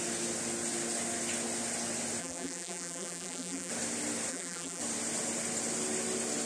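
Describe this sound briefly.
Steady hum and hiss of aquarium pumps and aeration, with a few held low tones over an even rush.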